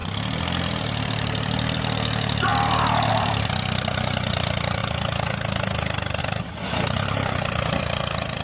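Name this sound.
tractor engine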